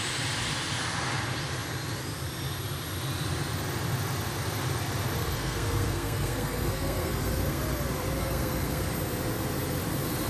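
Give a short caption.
Heavy modified pulling tractor running at full power.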